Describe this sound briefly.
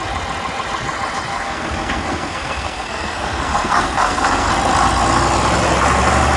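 John Deere 4020 tractor's six-cylinder engine running as the tractor pulls away and drives around.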